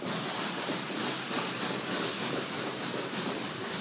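Inline skate wheels rolling hard across a plastic tile rink floor, a steady clattering rumble that starts about a quarter second in and fades near the end.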